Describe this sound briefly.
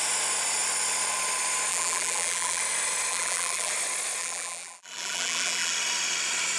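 Diesel engines of New Holland farm tractors running under load while pulling reversible mounted ploughs, in several clips cut together.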